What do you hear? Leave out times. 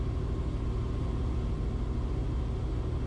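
Robinson R44 helicopter's rotor and engine running steadily, heard from inside the cabin, during a practice 180-degree autorotation descent.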